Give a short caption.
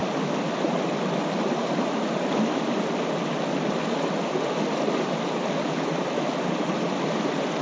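River water flowing over rocks, a steady, even rush.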